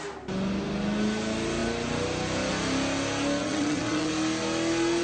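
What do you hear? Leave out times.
Rebuilt 3.6L V6 of a 2010 Camaro accelerating hard on a chassis dyno, its pitch climbing steadily as the revs rise.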